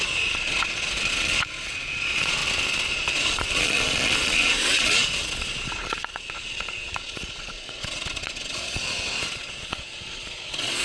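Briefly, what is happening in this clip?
Dirt bike engine being ridden hard on a trail, its pitch rising and falling over and over as the throttle is worked and gears change. Wind rush and a few sharp knocks from the bike hitting bumps run along with it.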